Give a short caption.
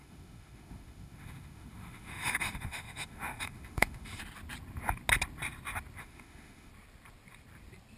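Low wind rumble on the microphone.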